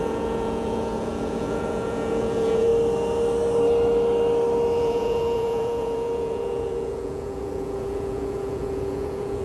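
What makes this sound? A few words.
router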